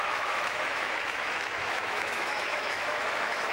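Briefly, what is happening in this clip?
Spectators applauding steadily, an unbroken patter of many hands clapping, greeting the teams as they take the court before the match.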